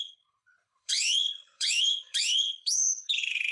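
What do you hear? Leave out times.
Male white-rumped shama singing hard.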